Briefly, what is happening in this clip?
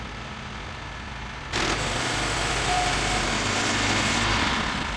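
Woodland Mills HM126 bandsaw mill's gas engine idling steadily.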